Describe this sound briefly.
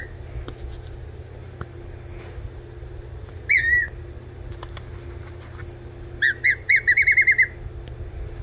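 Black swan cygnet peeping.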